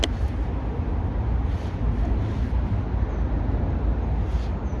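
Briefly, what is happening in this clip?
Steady low rumble of wind on the microphone.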